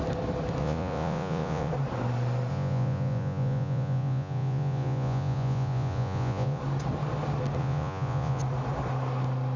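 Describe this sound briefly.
Dodge Ram SRT-10 pickup's V10 engine under way on a track.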